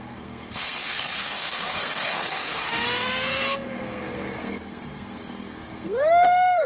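Compressed air hissing from an air-hose blow gun onto a fidget spinner for about three seconds, the spinner's whine rising in pitch as it spins up, then fading after the air stops. Near the end, a short loud tone sweeps up, holds and drops.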